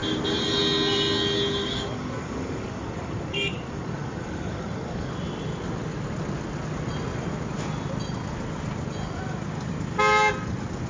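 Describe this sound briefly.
Busy street traffic with engines running and vehicle horns honking.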